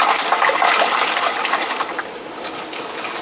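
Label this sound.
spatula stirring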